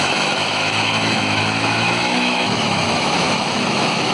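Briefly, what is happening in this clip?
Small vehicle engine revving as it pushes through deep floodwater, its pitch rising and falling over the rush and splash of water.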